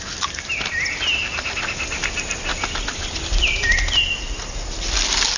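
Narrow-striped mongoose foraging in dry leaf litter and grass: crisp rustling and scratching clicks, over a steady high insect hiss. Short two-note chirps, each dropping in pitch, come about half a second in and again around three and a half seconds in.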